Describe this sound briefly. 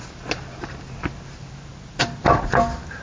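A car's road wheel being handled and fitted back onto the front hub: scattered light clicks and knocks.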